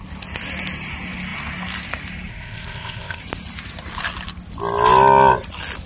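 A calf moos once, a single short call of under a second, about four and a half seconds in.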